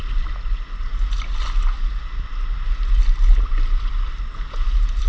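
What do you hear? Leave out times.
Paddling a stand-up paddleboard on calm sea: water lapping with occasional short paddle splashes, over a steady low wind rumble on the microphone.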